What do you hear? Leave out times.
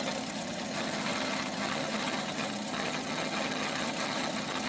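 A Great Wall Florid's 1.5 VVT four-cylinder petrol engine idling steadily, with a steady hum among the running noise. The noise comes from the gearbox side, which the mechanic thinks could be the clutch release bearing, the clutch disc springs, or a gearbox low on oil with a grinding pinion.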